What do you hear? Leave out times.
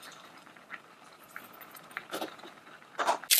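A spoon stirring thick pumpkin oatmeal porridge in a small enamel pan.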